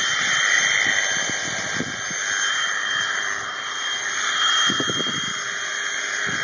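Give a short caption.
Electric sheep-shearing handpiece running steadily through a sheep's fleece, a constant motor whine whose strength swells and dips as the comb works through the wool. Short low handling sounds come now and then.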